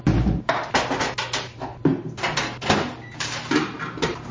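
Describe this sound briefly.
Kitchen clatter.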